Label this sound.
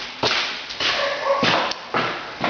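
footsteps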